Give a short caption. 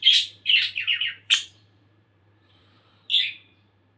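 Budgerigars chirping.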